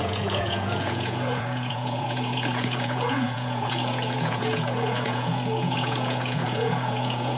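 Philips drip coffee maker brewing: hot water gurgling and bubbling through the machine with irregular small pops and a few sharper clicks, as it heats and pumps the water up to the filter and coffee drips into the carafe.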